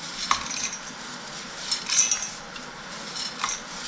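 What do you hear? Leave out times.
Crispy fried gram-flour bits dropped by hand into a small steel mixer-grinder jar.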